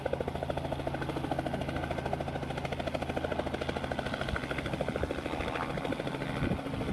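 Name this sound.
helicopter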